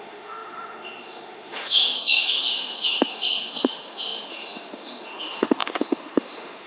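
A domestic chick peeping loudly and rapidly, about three short downward-sliding peeps a second, starting about two seconds in and fading near the end: distress calls as a crocodile monitor seizes it in its jaws. A few sharp clicks sound among the peeps.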